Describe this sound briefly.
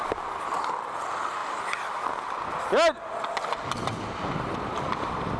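On-ice sound of a recreational ice hockey game from a skating referee's helmet camera: a steady rush of skate blades on the ice, with players' voices.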